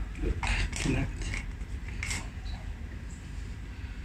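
Small plastic and rubber parts being handled: a few short scrapes and clicks as an enema bulb's connector, fitted with its anti-backflow plug, is fitted onto the rubber bulb.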